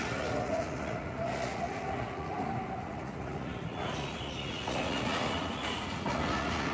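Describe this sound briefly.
Pakistan Railways passenger coaches rolling slowly past a station platform as the Jaffar Express pulls out: a steady rumble of wheels on the rails.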